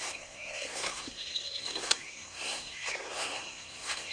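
Forest ambience of several birds calling, with short whistles, gliding notes and a brief high trill. Under them, footsteps rustle through undergrowth.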